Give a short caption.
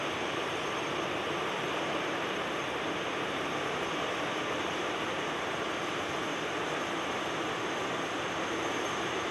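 Boeing 737-800's CFM56 jet engines at taxi thrust: a steady hiss with a faint high whine, holding an even level throughout.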